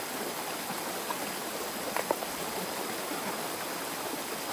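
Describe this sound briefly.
Shallow stream water rushing steadily over a small cascade of rocks, with a few short splashes as hands work among the stones in the current.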